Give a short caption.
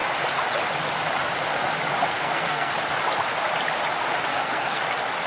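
Stream water flowing steadily.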